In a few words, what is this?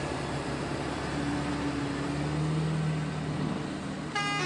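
bus horn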